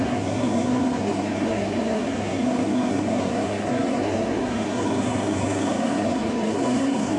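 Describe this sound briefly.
Hydraulic pump and motor of a universal testing machine running steadily, building hydraulic pressure to load a steel specimen in single shear.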